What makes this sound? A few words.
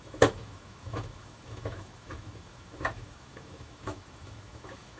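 screwdriver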